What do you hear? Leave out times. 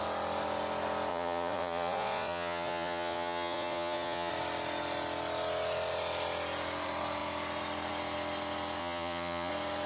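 Toyota Innova engine running steadily during a carbon-cleaner decarbonizing treatment, a dense droning hum with a whine on top, its pitch drifting slightly a couple of times.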